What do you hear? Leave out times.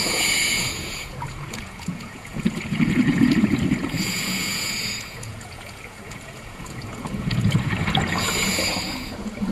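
Scuba regulator breathing heard underwater.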